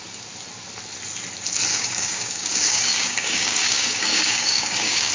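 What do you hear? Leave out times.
Chopped onions frying in hot oil in an iron kadai while a spatula stirs them.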